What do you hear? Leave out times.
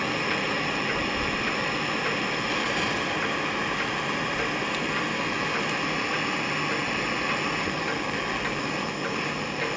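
Handheld butane blowtorch burning with a steady hiss, its flame heating a copper steam-pipe joint so the solder flows round it.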